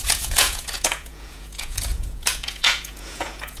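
Tarot cards being handled and drawn from the deck: crisp card-stock flicks and slides with several sharp snaps and taps as cards are laid on the table.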